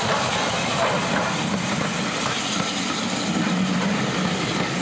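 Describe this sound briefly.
Steam tank locomotive and its train approaching from a distance and running past close by. The sound of the engine working and steam hissing grows steadily louder.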